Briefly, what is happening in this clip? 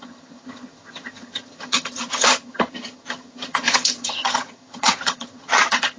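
Scattered small clicks and metal clinks of bolts, nuts and the plastic fender being handled and fitted.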